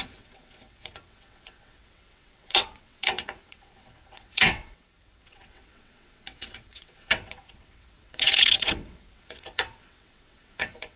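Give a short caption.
Ratchet torque wrench clicking in short, irregular bursts with pauses between, as the cylinder head nuts of an air-cooled VW engine are tightened in turn on the first torquing pass.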